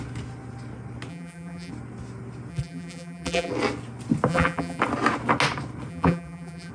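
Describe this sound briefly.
Tarot cards being handled, flipped and laid on a wooden table.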